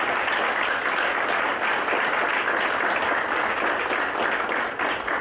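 A small audience applauding, many hands clapping together; the clapping thins out near the end.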